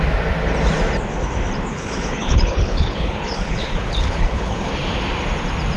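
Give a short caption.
Small birds chirping in a few short runs of falling notes over a steady low outdoor rumble.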